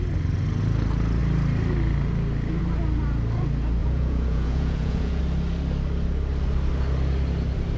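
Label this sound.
motorcycle engine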